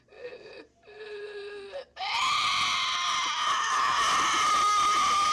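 A girl's loud, high-pitched scream, held at one steady pitch for nearly four seconds and cut off abruptly, after a couple of short vocal noises.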